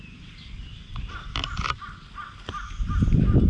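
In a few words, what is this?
animal call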